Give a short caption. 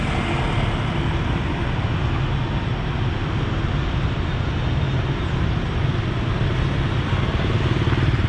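Busy street traffic of motorbikes and cars running past, with short horn beeps several times.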